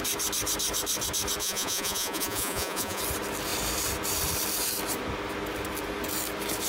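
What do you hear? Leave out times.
Fine 600-grit sanding sponge rubbed in quick short strokes over a small wooden wheel hub, a light scratchy rasp in several bouts with short pauses between them: the finishing pass of the sanding.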